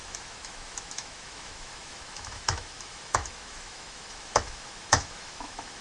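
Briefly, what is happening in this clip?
Computer keyboard keystrokes as a number is typed in: a few light taps.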